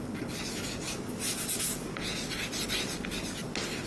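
Chalk writing on a blackboard: scratchy strokes broken by a few sharp taps as the letters are formed.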